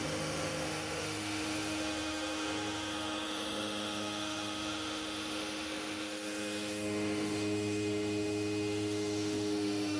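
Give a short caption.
A spindle moulder (wood shaper) is switched on.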